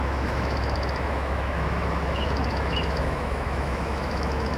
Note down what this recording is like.
Birds singing, Traffic Sound, Zoom H2n MS+XY